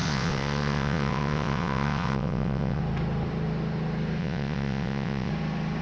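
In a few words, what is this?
board edger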